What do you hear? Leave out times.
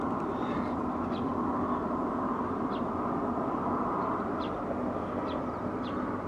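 Birds chirping now and then with short, high chirps over a steady, even background noise.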